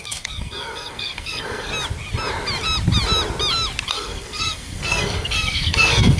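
A flock of birds calling over open grassland: many short, harsh calls repeated and overlapping, growing louder toward the end. A few clicks near the start and low thumps from the microphone.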